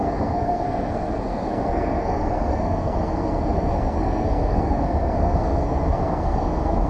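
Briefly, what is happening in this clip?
Climate-control blower running steadily on AC inside the cabin of a 2000 Jaguar XJ8, over the low steady sound of its V8 engine.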